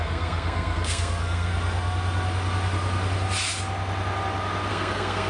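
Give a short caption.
Transport for Wales passenger train running in along the platform and passing close by. There is a steady low rumble.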